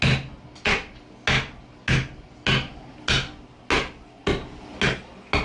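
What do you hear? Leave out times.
Meat cleaver chopping into a pig's head on a plastic cutting board: a few light knocks.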